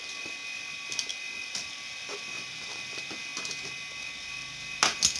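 Scattered light taps and handling noises over a faint steady high whine, with two sharp clicks close together about five seconds in.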